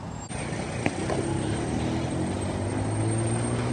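A small tipper truck's engine running as it drives across the rail tracks, its note rising slightly and then holding steady, over road noise.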